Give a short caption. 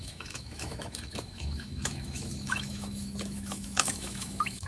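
Raccoons wading in a shallow plastic kiddie pool and clambering on a tire hung from a chain: faint scattered splashes, clicks and knocks.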